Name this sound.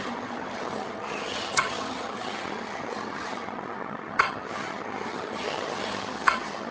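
stylus tap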